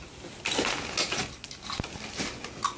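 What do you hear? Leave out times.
Irregular crinkling, rustling and crumbling as wet, broken wall board and debris are handled in a plastic trash bag and peeled from the wall.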